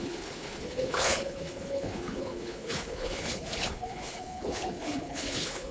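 Trowel scraping wet mortar into brick joints in a series of short strokes, the loudest about a second in.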